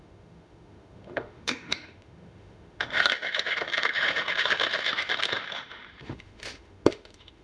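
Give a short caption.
Scattered clinks, taps and handling knocks of small household objects.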